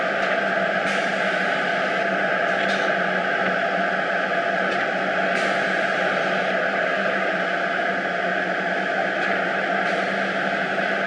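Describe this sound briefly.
FM-B automatic laminating machine running steadily, an even mechanical hiss and hum.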